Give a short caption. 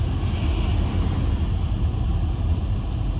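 Steady low rumble of city street traffic.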